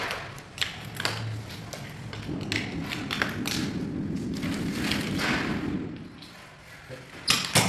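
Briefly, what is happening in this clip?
Plastic tile-leveling wedges being pushed into leveling clips between large porcelain floor tiles: a run of short, irregular clicks and knocks.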